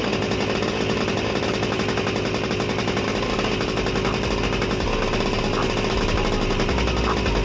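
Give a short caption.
60cc two-stroke kart engine running at speed, a rapid, steady run of firing pulses.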